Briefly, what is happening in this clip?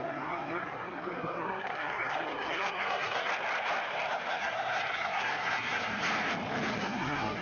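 F-16 Fighting Falcon fighter jet flying past with its single jet engine running loud.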